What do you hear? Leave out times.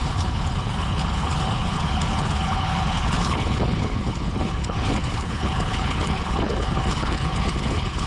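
Wind rushing over a bike-mounted action camera's microphone at racing speed: a steady, heavy low rumble, with a faint steady whine and a few scattered clicks from the bike.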